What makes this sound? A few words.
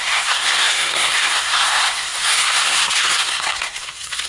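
stuffing mix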